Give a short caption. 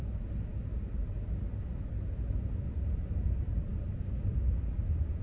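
Cabin noise of an E6 series Komachi Shinkansen train running.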